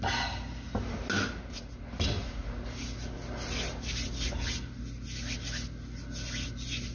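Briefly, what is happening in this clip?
Hands working a sticky, floury bread dough on a silicone mat.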